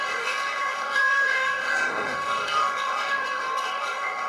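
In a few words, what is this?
wind chime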